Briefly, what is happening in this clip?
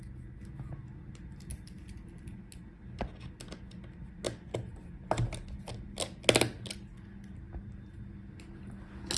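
Small screws being turned out of a laptop motherboard with a precision screwdriver: scattered faint metallic clicks and clinks, with a few louder short clatters.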